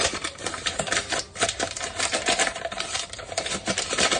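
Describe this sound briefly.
Crinkling of a powder-mix sachet as it is handled and emptied, in quick crackly bursts.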